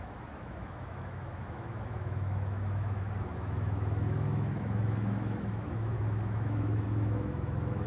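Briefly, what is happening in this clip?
A motor vehicle's engine running at low speed: a steady low hum that rises and falls in strength and shifts a little in pitch.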